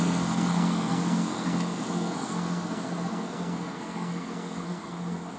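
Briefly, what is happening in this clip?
GWR Class 165 Networker Turbo diesel multiple unit departing under power.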